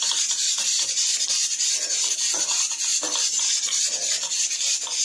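Hands kneading a soft semolina-and-yeast dough in a stainless steel bowl: irregular repeated strokes of hand and dough rubbing against the metal.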